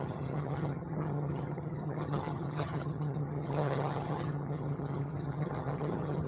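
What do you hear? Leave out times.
Steady low hum of a boat engine running, with a few faint crackles and clicks of water over it.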